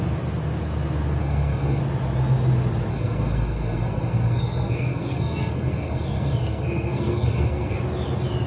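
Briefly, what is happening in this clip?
Steady low background hum with no speech.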